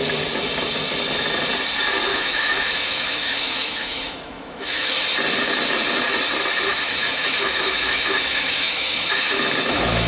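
Powder-coating gun blowing a steady hiss of air and powder, cut off briefly about halfway through and then resumed. A low steady hum joins near the end.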